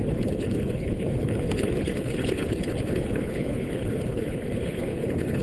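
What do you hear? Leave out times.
Mountain bike descending fast on a gravel forest track, heard through a handlebar-mounted action camera.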